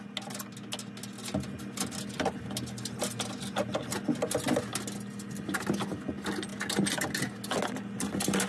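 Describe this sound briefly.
Rapid, irregular clicking and clattering of hands working on the evaporator and defrost heater parts inside a refrigerator's freezer compartment, over a steady low hum.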